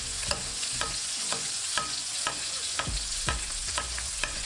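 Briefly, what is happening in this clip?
Butter sizzling in a nonstick frying pan as lamb chops are basted.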